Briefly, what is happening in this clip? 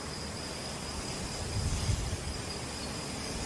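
Insects trilling steadily in a high thin tone over the low, even running of a Dacia Duster's engine as the SUV crawls slowly over a dirt mound.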